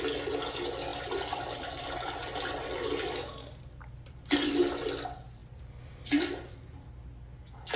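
Water rushing and splashing in a toilet bowl for about four seconds, then three short splashes.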